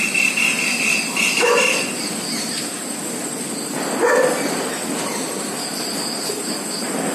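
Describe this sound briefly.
A dog barks a few times.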